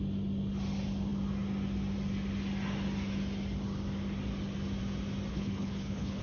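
Steady machinery hum in a window-testing lab, with a low drone and a broad hiss of rushing air that comes up about half a second in.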